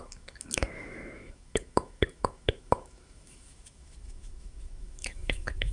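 Slow ASMR mouth sounds close to the microphone: a run of wet tongue-and-lip clicks, the 'tk tk' kind, with a short hissed breath about a second in. The clicks pause for about a second in the middle, then pick up again with breath on the microphone near the end.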